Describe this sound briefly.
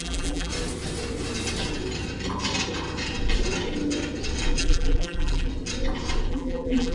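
Hospital-room ambience, muffled as if heard through a door: repeated light clinking of dishes and metal utensils over a low, indistinct rumble.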